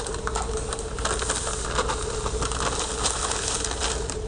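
Dry cake mix pouring out of a crinkling plastic bag into a plastic mixing bowl: a steady run of fine crackles and a soft hiss, over a steady low hum.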